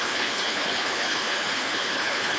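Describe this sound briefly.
John Deere 5320 tractor's diesel engine running steadily under load while a John Deere 270 disc mower's cutter discs spin, cutting grass hay.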